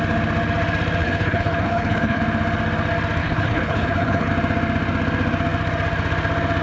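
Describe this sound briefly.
Kubota RT120 power tiller's single-cylinder diesel engine running at a steady, constant speed while pulling a loaded rice trailer stuck in mud.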